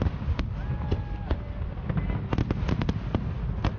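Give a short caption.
Aerial fireworks display: a dense, continuous run of bangs and crackles as shells burst overhead, over a steady low rumble.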